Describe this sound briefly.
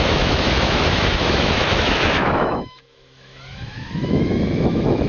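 Radio-controlled model aircraft heard from its own onboard camera.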